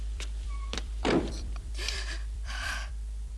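Footsteps on a hard floor, then a door shutting with a thud, followed by two short rasping noises.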